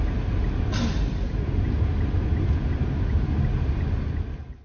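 Car driving, heard from inside the cabin: a steady low rumble of engine and road noise, with a short hiss about half a second in. The rumble drops away about four seconds in.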